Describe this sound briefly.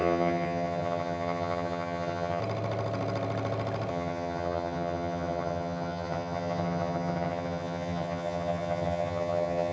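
Milling machine with an end mill cutting solid D6 tool steel under flood coolant: a steady mechanical hum with a held mid-pitched whine.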